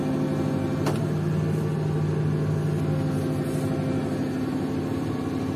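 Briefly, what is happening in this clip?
Tractor engine running steadily under load while working a manure spreader, with a few faint sharp knocks.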